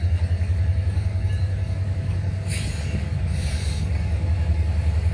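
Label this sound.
freight train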